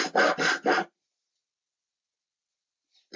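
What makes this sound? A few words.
hand saw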